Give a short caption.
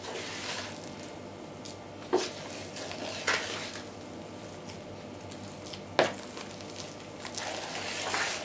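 A spoon folding whipped egg whites into a thick cottage-cheese batter in a plastic bowl, making soft wet swishes and squelches. A few sharp taps of the spoon against the bowl come through.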